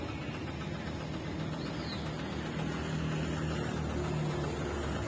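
Street traffic: motor vehicle engines running on a town road, a steady drone that grows a little louder about two and a half seconds in.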